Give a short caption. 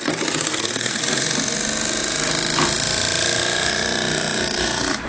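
Mudiro M-55 diesel heater's blower fan running with a rubbing, scraping whir. The fan is catching on rough injection-moulding edges of its plastic shroud, which is screwed on too tight.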